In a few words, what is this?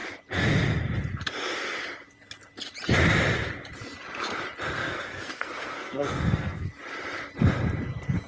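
breathing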